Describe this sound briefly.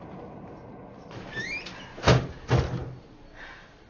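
A door: a short squeak.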